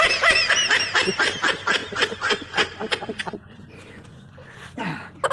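A person laughing hard in quick, high-pitched peals for about three and a half seconds, falling quiet, then laughing again briefly near the end.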